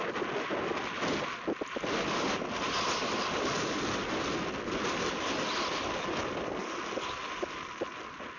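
Heavy, gusty wind buffeting the microphone, over a steam locomotive working toward it; the wind eases off over the last few seconds.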